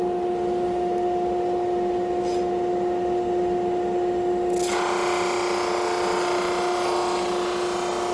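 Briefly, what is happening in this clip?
A single-ended drum sander running with a steady hum, a hardwood veneer piece passing through with a sanding hiss.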